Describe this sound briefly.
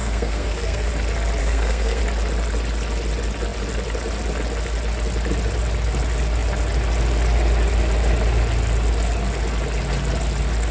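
Chili sambal paste sizzling and bubbling in a wok over a steady low rumble.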